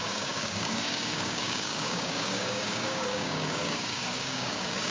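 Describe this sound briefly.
Many demolition derby compact cars' engines running at once, revving up and down in a steady, loud din.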